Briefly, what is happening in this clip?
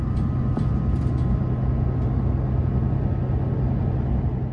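Steady engine drone and road noise heard inside a moving single-decker bus, with a few faint rattles.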